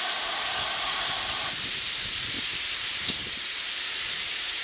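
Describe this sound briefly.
Steam hissing steadily and loudly from GWR 2-8-0 tank locomotive 4277 "Hercules". Two brief higher tones cut through the hiss.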